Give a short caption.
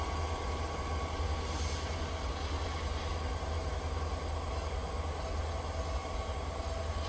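Freight train of tank cars rolling past: a steady low rumble of wheels on rail.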